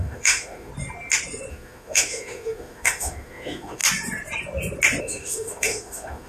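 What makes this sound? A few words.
finger snapping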